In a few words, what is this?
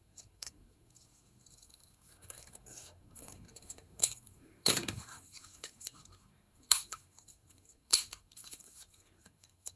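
paper punch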